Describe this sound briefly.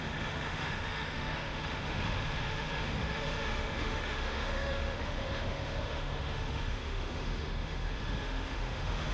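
Heavy diesel truck engine idling steadily.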